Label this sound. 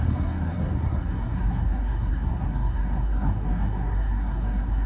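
diesel train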